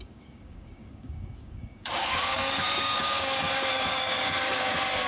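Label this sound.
car starter motor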